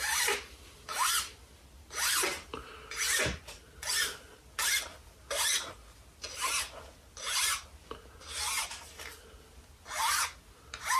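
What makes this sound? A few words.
hand file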